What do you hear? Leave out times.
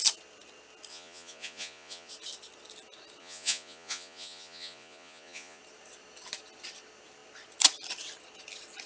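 A stack of glossy Panini Prizm trading cards being flipped through by hand, the cards giving irregular sharp clicks and soft slides as each one is moved to the back. A faint steady hum runs beneath.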